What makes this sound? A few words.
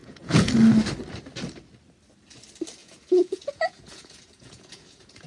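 rustling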